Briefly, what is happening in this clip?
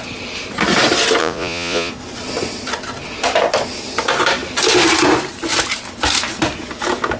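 Onion being cut with a kitchen knife on a plastic cutting board and pressed through a manual push-down vegetable chopper.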